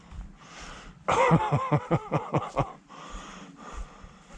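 A man's breathy laugh: a quick run of short "ha" pulses starting about a second in and lasting about a second and a half.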